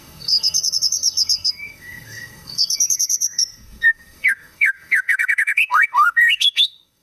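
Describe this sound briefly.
White-rumped shama singing in full voice.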